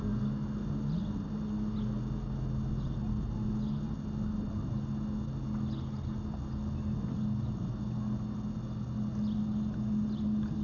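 Steady low hum under a rumble of wind on the microphone, with a few faint scattered ticks.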